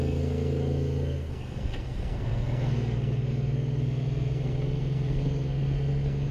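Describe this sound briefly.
Peterbilt semi truck's diesel engine pulling steadily while driving, with road and wind rumble.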